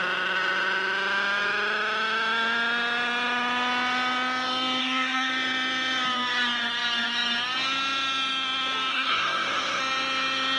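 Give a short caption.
Radio-controlled model airplane engine running in flight.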